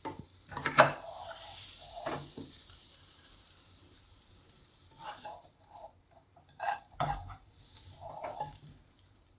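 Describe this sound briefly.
Steel spoon stirring and scraping through banana and fenugreek curry in a hot nonstick kadai.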